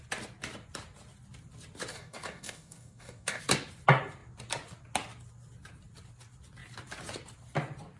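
Tarot cards being shuffled and handled: a run of irregular soft clicks and snaps, the loudest a little under four seconds in.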